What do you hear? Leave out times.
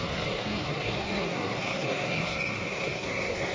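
Airbus A321-200 twin jet engines running at taxi power: a steady whine whose pitched tones sink slightly as the airliner turns.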